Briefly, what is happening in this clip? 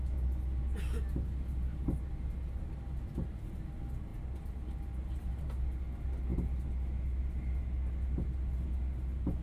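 Ride in a moving train carriage: a steady low rumble with scattered short knocks and rattles.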